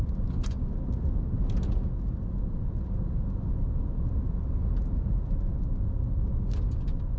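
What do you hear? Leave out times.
A car driving in strong storm wind, heard from inside the car: a steady low rumble of road and wind noise.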